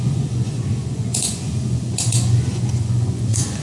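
A few short, sharp clicks at irregular spacing, four in all, with a faint low steady hum underneath. The clicks are of the kind made while operating a computer as the slides are moved on.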